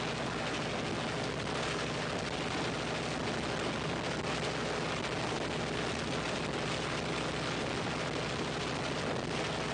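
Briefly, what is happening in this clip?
Ilyushin Il-14T's left engine, a Shvetsov ASh-82T fourteen-cylinder radial, running steadily on a ground run.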